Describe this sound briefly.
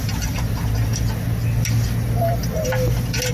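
Scattered light clicks and taps as a puddle light is handled and fitted onto its mounting bracket, over a steady low hum.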